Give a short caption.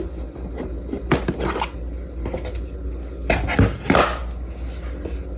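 Scattered taps and knocks of a rigid cardboard gift box being handled and opened on a table, with softer handling noise between them.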